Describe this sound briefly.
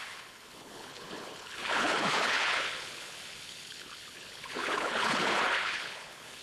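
Small ocean waves washing onto the shore.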